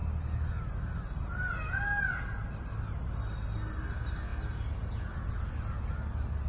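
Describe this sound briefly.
Outdoor bird chorus of many short, overlapping calls over a steady high-pitched tone.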